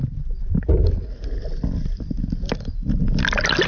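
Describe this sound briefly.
Muffled underwater sound picked up by a submerged camera near the surface: a constant low rumble of moving water with scattered clicks and crackles.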